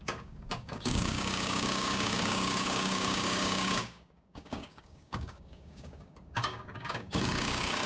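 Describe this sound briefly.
Impact wrench hammering on the threaded rods of a coil-spring compressor, squeezing a new lift-kit coil spring.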